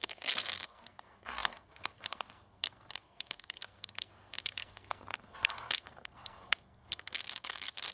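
Empty plastic water bottle crackling and crunching in irregular clusters as a dog bites and tugs at it.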